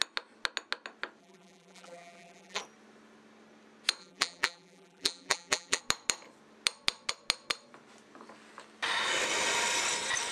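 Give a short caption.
A bench mill's spindle drilling bolt holes through a faceplate into a four-jaw chuck.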